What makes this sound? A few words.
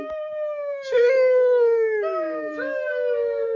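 howling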